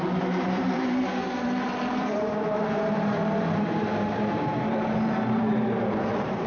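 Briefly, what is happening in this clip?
Racing car engines running at speed, several engine notes overlapping and holding steady.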